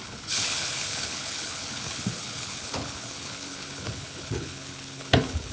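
Chayote tops and beef sizzling in a stainless steel wok while a metal spoon stirs them; the sizzle surges about half a second in and then eases. The spoon knocks against the wok twice, the sharpest near the end.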